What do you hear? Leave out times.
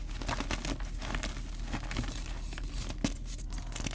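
Hands squeezing and crumbling blocks of gym chalk, a continuous dry crunching and crackling as the chalk breaks into powder, with a few louder knocks along the way.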